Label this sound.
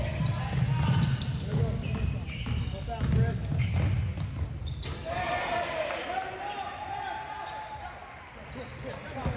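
basketball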